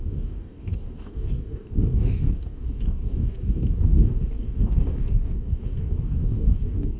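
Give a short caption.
Kayak paddle strokes through the water.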